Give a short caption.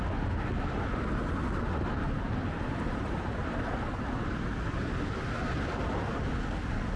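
Cars passing on the road alongside over a steady rush of road noise.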